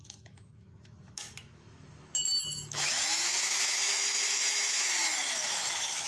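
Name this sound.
electric drill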